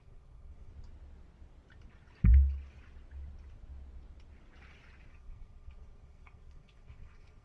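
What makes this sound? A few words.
water splashing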